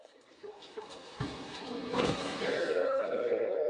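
A heavy strongman carry stone dropped onto a concrete floor about one and a half seconds in, a deep thud followed by a second knock, then a man's long shout with a slowly falling pitch.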